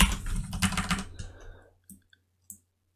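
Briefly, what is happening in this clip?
Typing on a computer keyboard.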